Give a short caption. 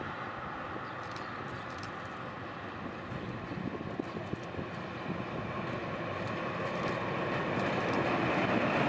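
MÁV M41 diesel locomotive hauling passenger coaches past a level crossing.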